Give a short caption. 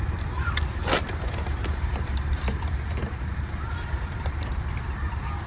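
Small clicks and rattles of fingers working wiring and parts inside a console cup-holder opening.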